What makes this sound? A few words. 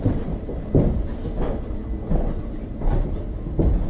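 footsteps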